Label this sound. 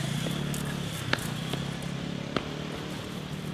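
footsteps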